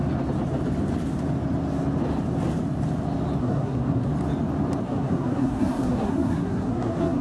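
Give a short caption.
City bus running along the road, heard from inside the passenger cabin: a steady engine drone and road rumble.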